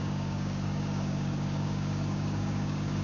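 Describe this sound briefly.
New Holland 3630 tractor engine running steadily under load, pulling an 8-foot rotavator through a flooded paddy field at about 2000 rpm. The exhaust is very loud, which the driver blames on the silencer.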